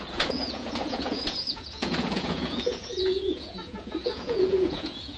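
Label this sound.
pigeon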